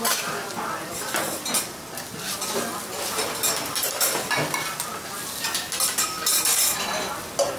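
Metal spoon and spatulas scraping and clinking on a hot steel teppan griddle in quick, irregular strokes, as a cabbage batter pancake is spread and shaped, with a light sizzle underneath.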